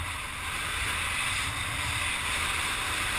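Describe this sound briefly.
Wind rushing over a helmet-mounted camera on a moving dirt bike, with the bike's engine running steadily underneath.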